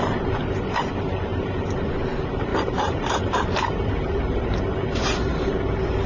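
Short clicks and slurps from sucking juice through a straw out of a small juice carton, clustered around two and a half to three and a half seconds in and stopping as the straw leaves the mouth; a breathy rush of noise near the end.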